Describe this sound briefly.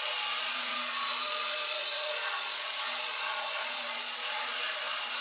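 Cordless impact driver spinning a wire cup brush against a steel tractor grille, scrubbing off surface rust: a steady motor whine with a scratchy hiss.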